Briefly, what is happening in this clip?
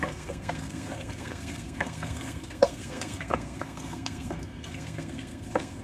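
Wooden spoon stirring a moist squash dressing mixture in a stainless steel pot.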